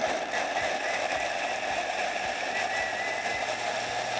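Kitchen robot blending pieces of caciocavallo cheese with milk at high speed: a steady, loud motor whir with a faint high whine above it.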